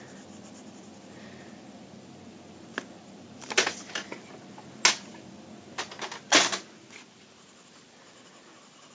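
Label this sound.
coloured pencil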